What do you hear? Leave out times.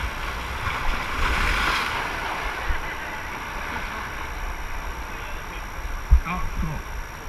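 Rushing river water around an inflatable raft.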